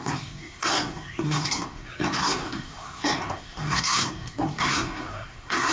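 A metal spoon scrapes and knocks against the inside of a metal kadhai as potatoes and peas are stirred into the masala. The strokes are sharp and come about once a second.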